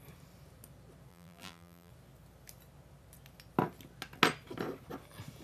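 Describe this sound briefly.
Beyblade parts clicking and clacking against each other as they are handled and pressed together.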